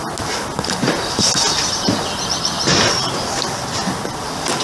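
Five or so sharp, short clicks and knocks at irregular intervals, with faint high bird chirping in between.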